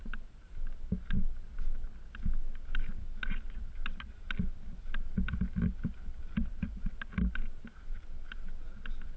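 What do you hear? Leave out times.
Irregular knocks and rubbing from a camera on a selfie stick carried by someone walking.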